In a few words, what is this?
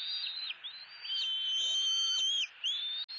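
bald eagle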